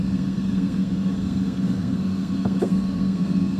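Steady low electrical hum of the room background, with a faint light tap about two and a half seconds in.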